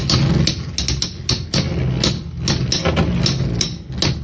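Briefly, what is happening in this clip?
Two Beyblade X spinning tops whirring in a plastic stadium, with many irregular sharp clacks as their metal blades collide.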